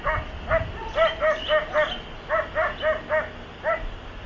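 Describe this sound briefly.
A dog barking repeatedly, fairly high-pitched, in quick runs of three or four barks with single barks in between.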